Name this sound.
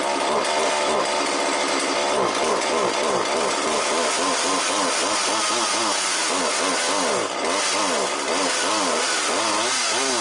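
chainsaw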